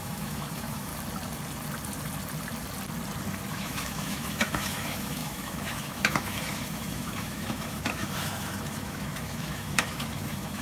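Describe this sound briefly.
Chicken curry sizzling in a pan.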